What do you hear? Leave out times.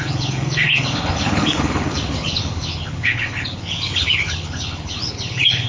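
Red-whiskered bulbul singing.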